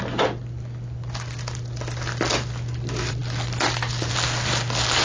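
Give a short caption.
Bubble wrap being cut open with a small knife and pulled apart.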